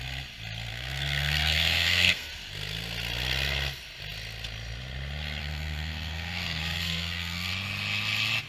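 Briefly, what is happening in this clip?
Off-road competition vehicle's engine revving hard in repeated surges as it pushes through deep mud, the pitch climbing and falling.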